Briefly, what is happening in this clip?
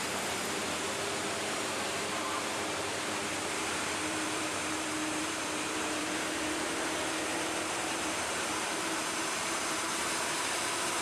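Road traffic on a steep climb: diesel trucks' engines running as they pass, with a steady hiss of noise.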